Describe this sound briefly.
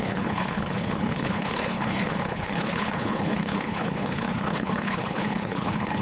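Quarter midget race car's small engine running steadily at low speed, heard close up from an onboard camera, with other cars' engines alongside.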